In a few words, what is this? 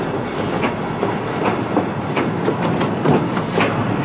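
steam train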